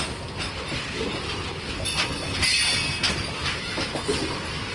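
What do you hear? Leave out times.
Loaded BCNA covered freight wagons rolling past, their wheels clattering over the rail joints in an irregular run of clacks. Stretches of high-pitched wheel squeal come and go throughout, over a steady rumble.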